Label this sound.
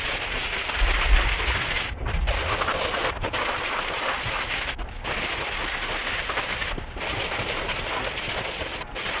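sanding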